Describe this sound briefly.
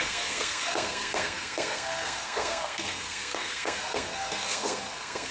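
Corned beef with onions and tomatoes frying in a metal wok with a steady sizzle, while a metal spoon and turner stir it, scraping and knocking sharply against the pan at irregular intervals.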